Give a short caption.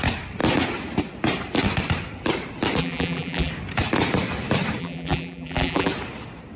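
Aerial fireworks display.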